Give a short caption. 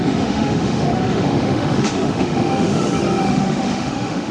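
Sydney electric passenger train running on the track.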